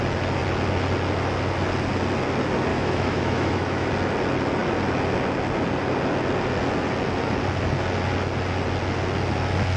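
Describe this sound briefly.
Paramotor engine and propeller droning steadily in flight, a low hum with many even tones over a rushing hiss.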